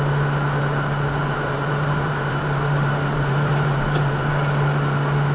a metal bobsled arrives, transporting systems gets activated.
(SD702, SL502 ORTF)